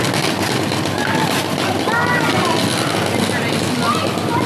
Nida, Lithuania - Between two playgrounds
Recordist: Tornike Thutsishvili
Description: The recorder was placed between to playgrounds. Children playing and screaming. Recorded with ZOOM H2N Handy Recorder.